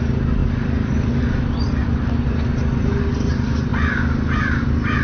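A Suzuki GSX-R750's inline-four engine running steadily as a low rumble. About four seconds in, a crow caws three times in quick succession.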